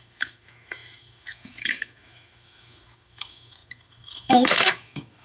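Small plastic Duplo bricks clicking and knocking as they are handled and pressed together, with light rustling from a cardboard toy box. Two louder clattering rattles come near the end.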